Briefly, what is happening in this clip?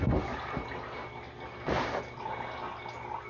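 Used engine oil and flush dripping from the engine into a drain pan, with several sharp knocks from handling parts under the car.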